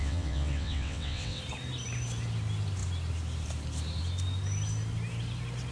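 Birds chirping and whistling all around in a dawn chorus, over a low steady hum, with one sharp click near the end.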